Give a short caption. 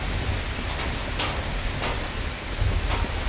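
Rain from a summer thunderstorm falling steadily, with irregular sharp drips ticking on a nearby surface and a low rumble underneath.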